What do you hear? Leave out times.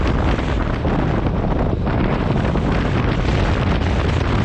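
Wind buffeting the microphone of a camera on a moving motorcycle at about 55 km/h.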